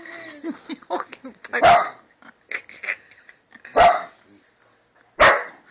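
Dog barking: three single loud barks roughly one and a half to two seconds apart, with softer sounds in between.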